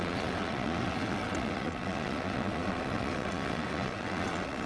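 Overhead gantry crane running as it lowers long rails with its lifting beams: a steady mechanical rumble and hiss over a low hum, with a few faint metallic ticks.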